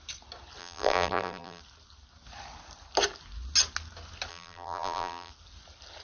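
Creamy linguine carbonara being lifted and stirred in a large iron pan with a plastic pasta fork: wet squelches and slaps of sauce-coated noodles, with a sharp splat about half a second in and a couple of clicks of the fork against the pan.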